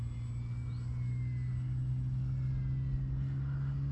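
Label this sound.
RC airplane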